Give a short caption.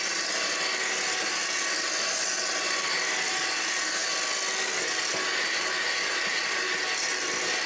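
Electric hand mixer running steadily with a motor whine, its beaters whipping egg whites and sugar into a stiff meringue in a metal bowl.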